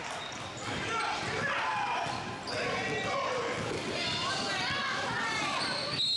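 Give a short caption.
Basketball being dribbled on a gym's wooden court, with players and spectators calling out, echoing in the large hall.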